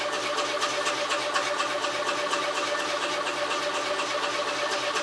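Steady machine hum with two held tones and a fast, even ticking.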